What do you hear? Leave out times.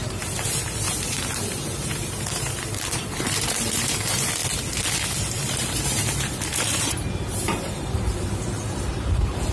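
Plastic food packet crinkling in several separate bursts as it is handled and tipped to pour out its contents.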